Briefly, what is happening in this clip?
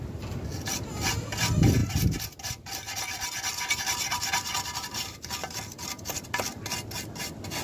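Rapid back-and-forth scrubbing on the side cover of a Lifan 150cc ATV engine, scouring off caked dirt.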